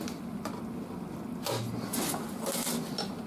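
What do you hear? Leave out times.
Body filler being spread and smoothed with a hand spreader over a welded sheet-metal patch panel on a fender: a run of short, irregular scraping strokes, some sharp.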